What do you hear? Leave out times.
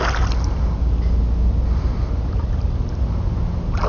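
A hooked jack crevalle splashing at the surface.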